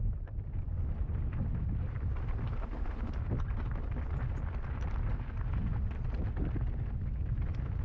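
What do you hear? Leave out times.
Wind buffeting the microphone of a moving mountain bike, with rumble from the tyres and frequent small clicks and rattles from rough trail.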